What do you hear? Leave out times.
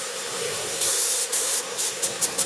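Gravity-feed airbrush hissing in many short bursts of air as the trigger is worked, spraying fine black lines, over the steady hum of the small airbrush compressor.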